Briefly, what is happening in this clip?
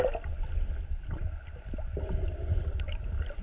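Water noise heard on a submerged camera: a steady low rumble with gurgling, and a few brief louder swishes spread through.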